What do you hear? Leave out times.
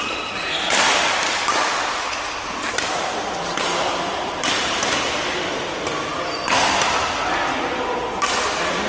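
Echoing sports-hall sounds.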